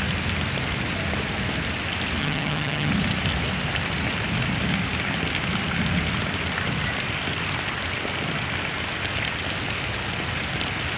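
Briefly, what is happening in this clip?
Heavy rain falling steadily on mud and standing water, a dense even hiss with a few sharp ticks of drops.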